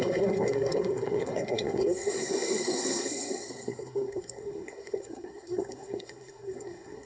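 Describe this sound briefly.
A scuba diver breathing through a regulator underwater: a high hiss on each inhale.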